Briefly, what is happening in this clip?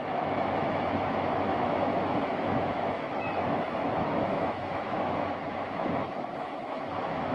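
Freight train rolling past, wagons rumbling along the rails.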